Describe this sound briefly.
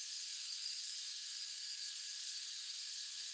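Cordless drill spinning a polishing pad loaded with glass-polishing compound against a car windshield.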